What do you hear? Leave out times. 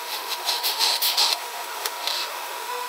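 Flex-nib pen scratching faintly across paper in short, quick strokes.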